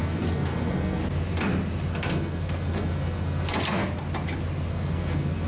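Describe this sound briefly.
Semi truck's diesel engine idling with a steady low hum, with several sharp metal clanks and knocks from handling the trailer's gear.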